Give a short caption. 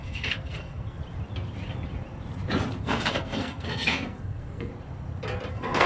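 Handling noise from a flat decorative pumpkin sign as it is gripped, turned over and shifted on the sidewalk: a few bouts of scraping and rubbing.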